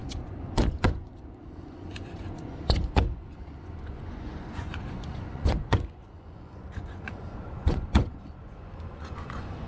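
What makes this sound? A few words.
knife on cutting board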